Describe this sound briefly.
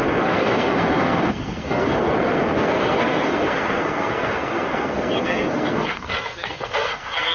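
Wind noise on the microphone of a camera on a tandem paraglider in flight.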